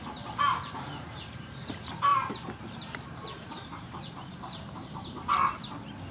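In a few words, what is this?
chicken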